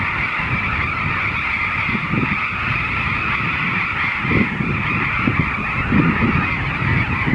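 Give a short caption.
A nesting colony of burrowing parrots calling, a dense, steady chorus of many overlapping shrill calls.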